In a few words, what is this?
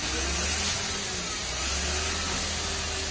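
dump truck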